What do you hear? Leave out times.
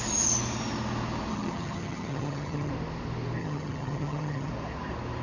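Diesel train engine running steadily.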